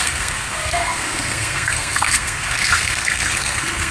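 Thin stream of tap water trickling into a pot of rice while a hand swishes the rice through the water, with small splashes and sloshes: rinsing rice before cooking.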